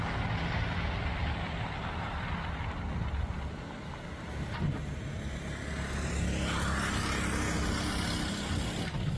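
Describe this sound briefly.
Aerial fireworks shells bursting at intervals: about five sharp booms spread through the stretch, over a continuous rumble and hiss that swells and fades several times.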